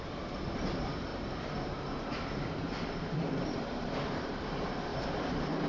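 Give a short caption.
London Underground 1992 Tube Stock train running between stations, heard from inside the car.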